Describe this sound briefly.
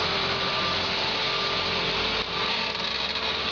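Heavy diesel machinery running steadily.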